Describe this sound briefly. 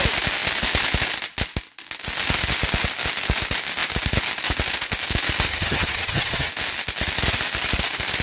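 Santan Fireworks FW190 fountain firework burning: a constant rush of spark hiss packed with rapid crackling pops.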